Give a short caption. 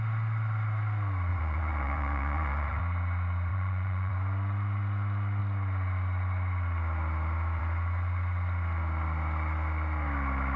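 Motor and propeller of a small low-flying aircraft carrying the camera, running steadily with its pitch dipping and recovering a few times.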